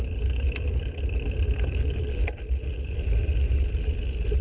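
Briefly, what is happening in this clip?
Riding noise picked up by a bike-mounted action camera: heavy wind buffeting on the microphone and road rumble from the moving bicycle, with several sharp rattling clicks scattered through it.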